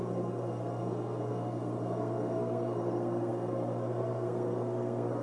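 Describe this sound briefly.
Steady low hum with several held tones, the room tone of a large hangar.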